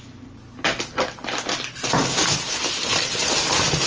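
Hands digging through polystyrene packing peanuts in a cardboard box: a few scattered knocks, then from about two seconds in a dense, continuous crackly rustle of the foam pieces rubbing and shifting.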